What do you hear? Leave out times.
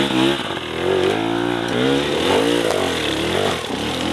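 Hard enduro dirt bike engines revving hard in quick, repeated rising and falling bursts as the bikes are forced up a steep rocky climb.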